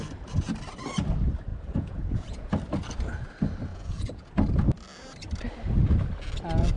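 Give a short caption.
Small motor fishing boat at sea.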